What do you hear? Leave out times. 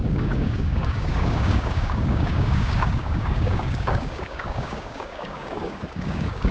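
Wind buffeting an action-camera microphone in a steady low rumble, over water lapping and splashing around a kayak.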